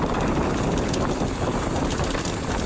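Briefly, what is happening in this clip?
Mountain bike rolling fast down a dirt trail: wind buffeting the microphone and tyre rumble, with frequent rattling clicks from the bike over the bumps.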